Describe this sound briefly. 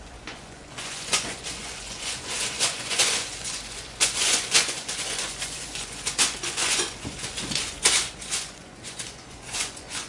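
Thin plastic bag crinkling and rustling in irregular bursts as a Burmese kitten pounces, paws and rolls on it, with short lulls between flurries.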